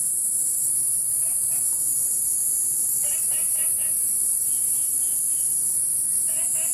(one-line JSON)
{"title": "青蛙阿婆家, Taomi Ln., Puli Township - Insects called", "date": "2015-08-11 05:26:00", "description": "Frogs chirping, Insects called, Small ecological pool, Dogs barking\nZoom H2n MS+XY", "latitude": "23.94", "longitude": "120.94", "altitude": "463", "timezone": "Asia/Taipei"}